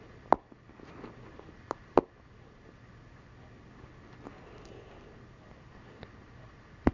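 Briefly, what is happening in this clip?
Lego minifigure pieces being pulled apart and handled by hand: scattered sharp plastic clicks and snaps.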